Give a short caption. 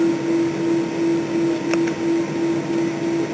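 Airbus A320 cabin noise while taxiing: a steady, pulsing drone at one pitch over a hiss of air, with a couple of short runs of faint rapid ticking.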